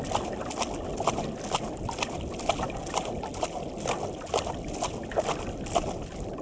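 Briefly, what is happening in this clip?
Sea water sloshing and lapping against the hull of a small wooden outrigger boat, with wind on the microphone.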